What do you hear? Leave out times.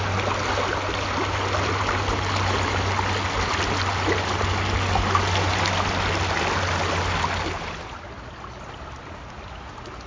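Fast river water running over a shallow riffle.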